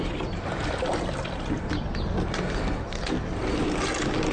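Spin mop being worked in a plastic bucket of fresh rinse water: water sloshing and trickling, with a few light knocks, the noise growing louder near the end.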